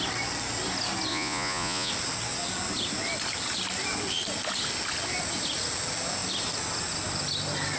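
Rural outdoor ambience: a steady high-pitched insect drone with scattered short bird chirps over it, and a few sharp clicks, the loudest about four and a half seconds in.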